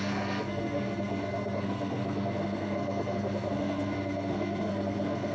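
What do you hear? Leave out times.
Electric potter's wheel motor running at a steady speed with a low, even hum while wet porcelain clay is thrown on it. A few faint short clicks sound over the hum.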